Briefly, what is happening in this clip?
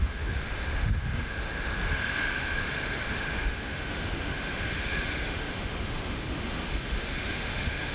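Wind buffeting the microphone over the steady wash of small waves breaking on a shingle beach.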